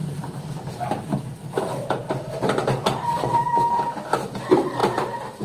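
Kitchen range hood's blower running with a steady low hum, while a plastic bag held at its exhaust outlet rustles and crinkles irregularly in the airflow, a sign of strong suction.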